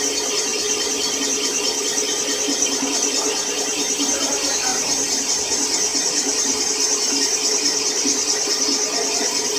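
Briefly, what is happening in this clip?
Cylinder boring machine running steadily, its boring bar turning in one bore of an engine block as it bores out the cylinder: an even mechanical whir with a steady hum and a high hiss.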